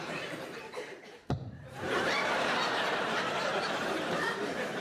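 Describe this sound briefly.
Theatre audience laughing in long swelling waves, with two brief dips.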